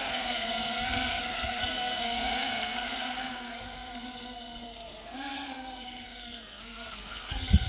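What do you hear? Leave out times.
Small brushless FPV quadcopter, a GEPRC Phantom, flying with a steady buzzing whine from its propellers and motors.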